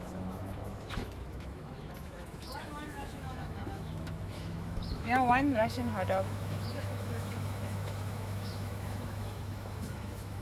Wagner St, Windhoek, Namibia - In front of the kiosk